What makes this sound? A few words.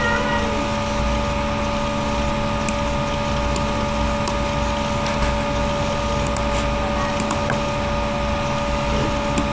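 computer keyboard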